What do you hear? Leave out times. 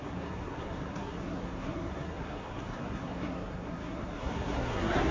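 City street ambience.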